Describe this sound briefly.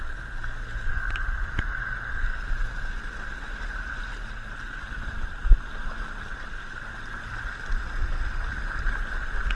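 Water rushing and splashing along the hull of a Triton TR186 bass boat running across a lake, heard from low on the hull's side, with wind and a steady high hum.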